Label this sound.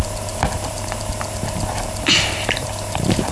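handling noise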